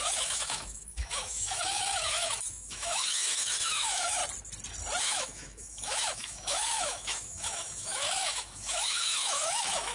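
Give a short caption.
Axial SCX10.2 RC rock crawler's electric motor and geared drivetrain whining as it crawls over snowy rocks.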